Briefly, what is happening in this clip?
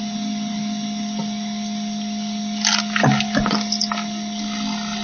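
A steady electrical hum from the soldering bench equipment, with a few sharp clicks and taps of small tools being picked up and set down during soldering work on a circuit board.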